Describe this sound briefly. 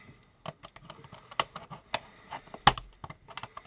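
Small cardboard box being handled and picked at with metal tweezers: an irregular string of sharp clicks and taps.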